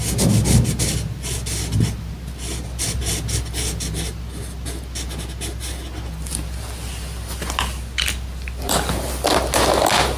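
Felt-tip marker rubbing across paper in quick back-and-forth strokes, colouring in a shape. Near the end come a few louder sharp clicks and knocks, the loudest about ten seconds in.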